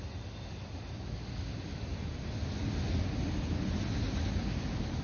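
Freight train cars rolling past: a steady low rumble of wheels on rail that grows a little louder about halfway through.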